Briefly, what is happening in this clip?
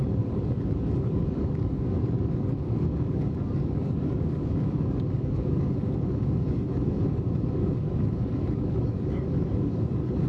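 Steady cabin noise of an Airbus A320-232 in flight, heard from a window seat over the wing: its IAE V2500 turbofans and the rushing airflow make a low, even drone, with a faint steady tone above it.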